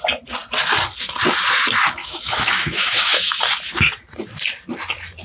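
Person chewing a bite of a breaded fried chicken sandwich. Dense crunching starts about half a second in and runs for about three seconds, followed by scattered softer mouth clicks and smacks.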